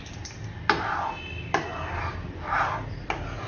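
A metal spoon stirring thick raw-mango pulp in a saucepan: soft swishing of the pulp with three light knocks of the spoon against the pan.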